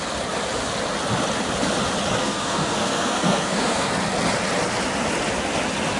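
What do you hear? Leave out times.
Water gushing up from a burst underground irrigation pipe and churning in a flooded crater: a steady rushing noise.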